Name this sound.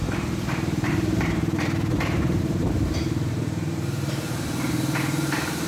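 motor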